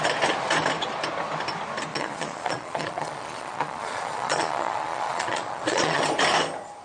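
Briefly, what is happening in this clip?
Jackson wheelbarrow with a plastic tray rattling and clicking as it is wheeled over the ground.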